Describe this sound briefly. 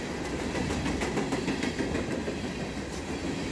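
Steel open-top coal hopper cars of a freight train rolling past.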